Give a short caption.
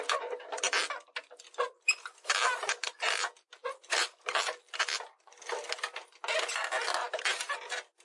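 A squeaky, rattling bicycle.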